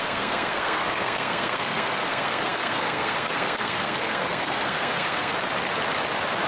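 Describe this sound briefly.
Steady rain falling, an added rain-sound track rather than the scene's own audio.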